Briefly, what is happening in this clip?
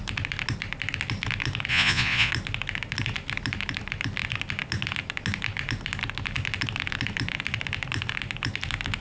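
Mechanical keyboard typing: a KBDFANS Odin V2 with lubed Gateron Yellow linear switches, a PC plate and full foam, typed on quickly.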